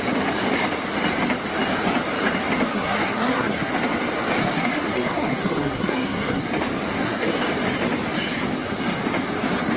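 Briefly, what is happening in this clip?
Long freight train of flat wagons rolling past, a steady noise of steel wheels on the rails.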